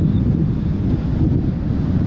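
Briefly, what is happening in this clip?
Steady low rumble of road and wind noise from a car driving along.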